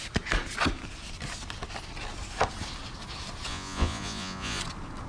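A thin white card documentation folder being handled and opened: four sharp clicks and snaps of card, with light paper rustling between them.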